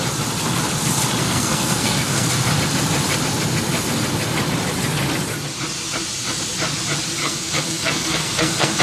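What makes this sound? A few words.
steam locomotive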